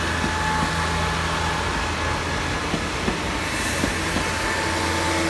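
JR KiHa 40-type diesel railcar running slowly past, its engine giving a steady hum, with a few short clicks from the wheels near the middle.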